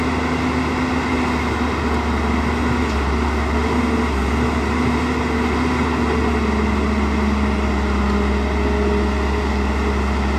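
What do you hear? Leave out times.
JCB NXT 205 crawler excavator's diesel engine running steadily while it digs.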